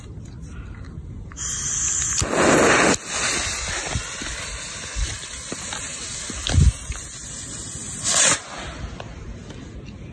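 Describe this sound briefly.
Homemade bottle rocket with blue stars being set up and fired: scattered crunching and handling clicks.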